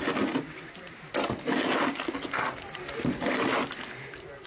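Sharp knocks, each followed by a wet scrape, three times over: a trowel working wet mortar onto bricks.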